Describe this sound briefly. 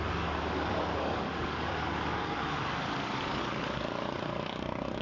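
Massey Ferguson 6270 tractor's diesel engine running loudly as the tractor drives past close by.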